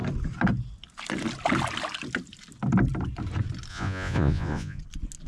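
A knife chopping fish bait on a wooden board aboard an outrigger boat: a few dull, deep knocks spaced irregularly, the loudest about four and a half seconds in, with a soft hiss between them.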